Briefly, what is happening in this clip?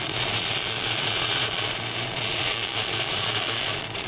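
MIG welding arc on steel burning continuously as a wide bead is laid, a steady hissing crackle that rises and falls slightly in level.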